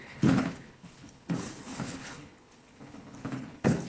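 Wooden spatula stirring chicken and chopped vegetables in a non-stick wok: a few separate knocks and scrapes against the pan.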